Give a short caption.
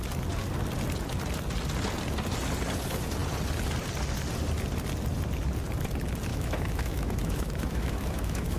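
A large fire burning through market kiosks: a loud, steady rumbling roar with constant crackling.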